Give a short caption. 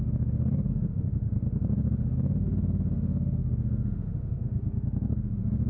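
Triumph 1200 cc parallel-twin motorcycle engine running steadily at low revs, its note dipping and swelling as the throttle is worked at low speed.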